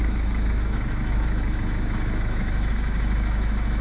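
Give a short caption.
Octane FD25 forklift's diesel engine running as it drives and works.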